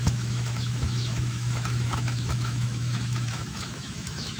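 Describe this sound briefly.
Small clicks and scrapes of the engine's oil drain plug being turned out by hand.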